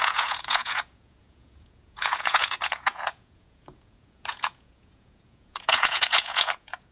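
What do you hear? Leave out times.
Slime being pressed and squished by hand.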